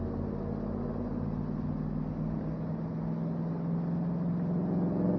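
A motor vehicle's engine droning as it passes, growing louder toward the end and then fading.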